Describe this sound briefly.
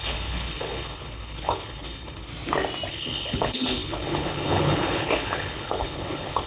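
A disc of adhirasam dough (rice flour and jaggery) deep-frying in hot oil just after going in: a steady sizzle with small scattered crackles.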